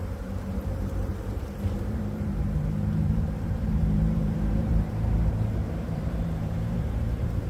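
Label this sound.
honeybees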